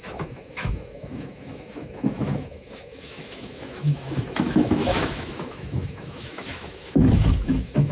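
A steady chorus of crickets and other insects, with scattered knocks and rustling as things are handled at a wooden pulpit, and one heavy thump about seven seconds in.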